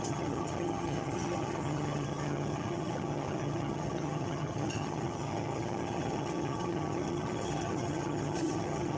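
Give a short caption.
Electric meat grinder running steadily, its motor humming and the steel auger turning, with scattered clicks as chocolate bars with nuts are fed in and ground.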